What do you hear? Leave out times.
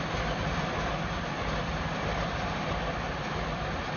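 Class V 65 diesel-hydraulic locomotive standing with its diesel engine idling steadily.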